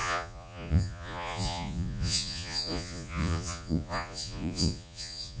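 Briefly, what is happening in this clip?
Two dogs wrestling, with irregular growls, breathy huffs and scuffling of paws and bodies on a dog bed.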